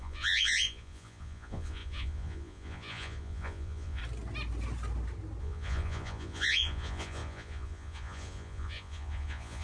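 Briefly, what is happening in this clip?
Birds calling.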